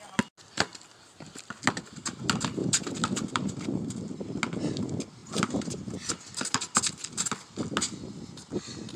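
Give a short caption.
A basketball being dribbled on asphalt: a long run of sharp, irregularly spaced bounces.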